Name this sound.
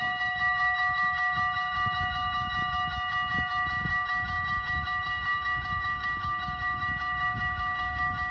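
crossing bell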